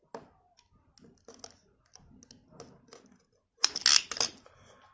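Craft knife slitting the tape seal around a plastic toy capsule: light scattered clicks and scrapes, then a louder cluster of plastic clicks and rustling about four seconds in.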